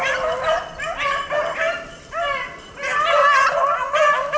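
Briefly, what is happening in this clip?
A pack of beagles baying and yipping without a break, several voices overlapping: the hounds running a swamp rabbit's trail.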